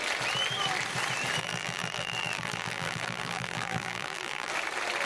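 A large crowd of thousands of football supporters applauding steadily, with a few voices calling out above the clapping.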